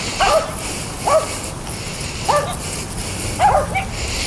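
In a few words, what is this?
dog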